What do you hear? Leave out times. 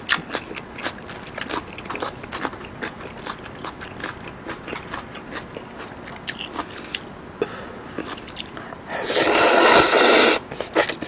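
A person eating thick udon noodles into a close microphone.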